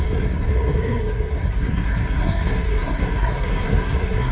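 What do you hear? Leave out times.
Triumph Thunderbird LT's parallel-twin engine running under way, mixed with wind and road rush on a low-mounted camera as the motorcycle rides down a winding road.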